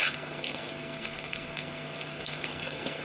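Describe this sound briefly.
Stiff plastic packaging of a metal cutting die being handled.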